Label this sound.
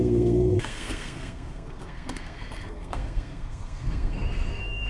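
motorcycle engine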